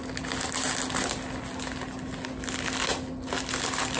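White plastic mailer bag crinkling and rustling as it is pulled and torn open by hand, with one sharp snap about three seconds in.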